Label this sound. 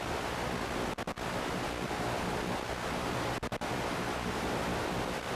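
radio static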